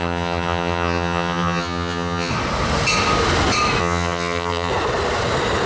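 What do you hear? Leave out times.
Bilevel passenger trains, an Amtrak Surfliner and a Coaster commuter train, running past on the line with steady rail and wheel noise. A level-crossing bell rings the whole time.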